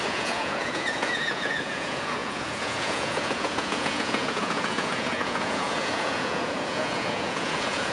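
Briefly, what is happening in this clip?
Freight train of double-stack container well cars rolling past at speed: a steady, loud rush of wheels on rail, with repeated clicks as the wheels cross rail joints and a faint high wheel squeal now and then.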